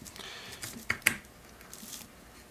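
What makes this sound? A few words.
clamp parts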